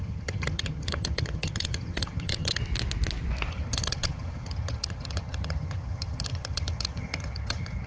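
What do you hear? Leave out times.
Wood campfire crackling, with many irregular sharp pops.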